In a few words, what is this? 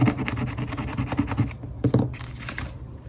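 scratch-off card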